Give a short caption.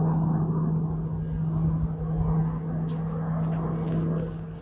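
Military aircraft droning in flight at a distance: a steady low hum that swells and eases, over a rushing rumble.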